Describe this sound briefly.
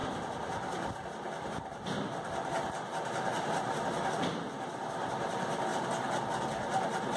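A steady mechanical drone, like a motor running, holding an even level throughout.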